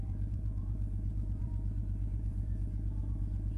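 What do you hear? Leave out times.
A motor ship's diesel engines running with a steady low throb, heard from the open deck as the ship gets under way.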